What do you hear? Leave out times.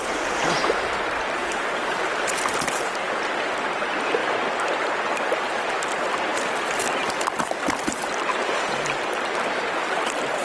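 Steady rush of river current over a gravelly bed, with a few sharp clicks and knocks scattered through it.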